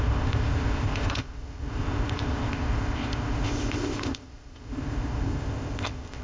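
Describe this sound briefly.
A small fire of paper and kindling burning in a barrel stove, giving sporadic crackles over a low steady hum.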